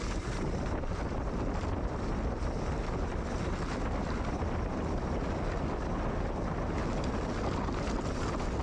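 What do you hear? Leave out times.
Wind rushing over the microphone and tyres rumbling on a dirt trail as a mountain bike descends at speed: a loud, steady rushing noise.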